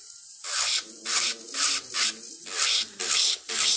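Electric nail drill with a ceramic bit at medium speed grinding down a gel nail extension, in back-and-forth strokes of about two a second, each a gritty hiss, over the motor's faint steady hum. There is a brief pause about half a second long at the start.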